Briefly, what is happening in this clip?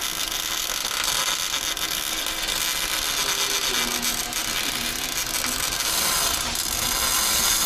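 Electric arc welding of steel: the arc gives a continuous, even crackle and sizzle as a bead is laid.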